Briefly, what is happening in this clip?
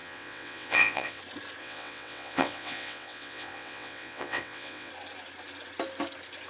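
Dishes being washed by hand at a sink: a steady rush of running water, with irregular clinks and clatters of dishes, glass and cutlery being handled about a dozen times.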